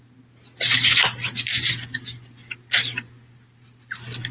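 Dry-erase marker writing on a whiteboard: four short groups of faint rubbing strokes as a short word is written.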